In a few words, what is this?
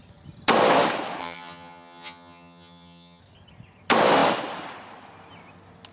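rifle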